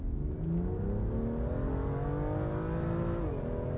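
BMW M2's turbocharged 3.0-litre straight-six accelerating hard, heard from inside the cabin. The engine note climbs steadily, drops sharply at a quick dual-clutch upshift about three and a half seconds in, then starts climbing again.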